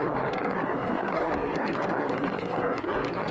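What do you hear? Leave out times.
Wind rushing over the microphone and bicycle tyres hissing on asphalt while riding at about 16 to 19 mph, a steady noise with faint ticks through it.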